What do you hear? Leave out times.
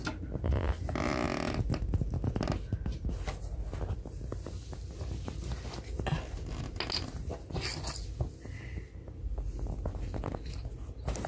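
Scattered light clicks, taps and rustles of a cat poking about on a wooden floor and rug.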